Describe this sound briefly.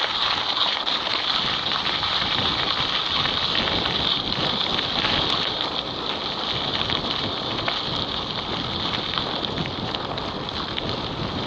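Mountain bike rolling fast down a loose gravel and dirt track: tyres crunching over stones with a continuous crackle of small knocks and rattles, under wind noise and a steady high hiss.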